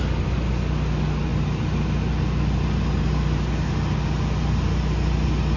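Hitachi Zaxis 210-6 excavator's diesel engine running steadily, heard from inside the closed cab, while the boom hydraulics lift the bucket. It is a constant low hum with no change in pitch.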